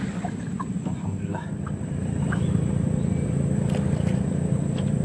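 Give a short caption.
A few knocks and splashes and a short rattle of quick ticks.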